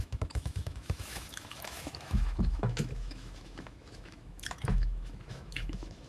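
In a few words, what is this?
book pages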